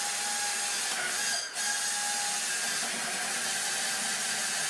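Cordless drill running steadily under load with a whine, boring a long extended bit down through the layers of floor; it stops for a moment about one and a half seconds in and starts again.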